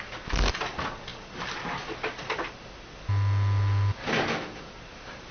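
A sharp crack about half a second in and a few light keyboard clicks, then an electrical mains-hum buzz in three short bursts, the last one briefly. The buzzing comes from the computer monitor as it fails and goes dark.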